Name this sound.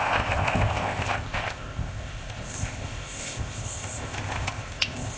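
marbles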